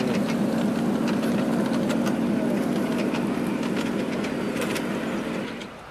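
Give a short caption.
Steam hissing loudly from a ridable live-steam model locomotive.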